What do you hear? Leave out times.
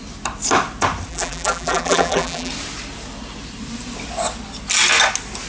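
Small metal hand tools, tweezers and a precision screwdriver, clicking and scraping against a smartphone's metal frame and internal brackets during disassembly. It comes as scattered short taps.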